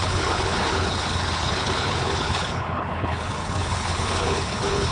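Hand-held turning chisel cutting a spinning wood blank on a lathe: a steady hiss of shavings peeling off, over the low hum of the lathe motor. The cut eases off briefly about three seconds in, then resumes.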